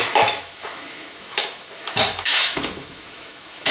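Short hisses of nitrous oxide escaping and clicks as a tire pressure gauge is pressed onto the Schrader valve of a pressurized plastic soda bottle, a handful of brief bursts with the longest a little past the middle. The bottle holds about 45 psi.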